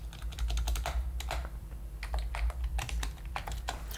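Computer keyboard being typed on: a run of irregular key clicks as a short terminal command is entered.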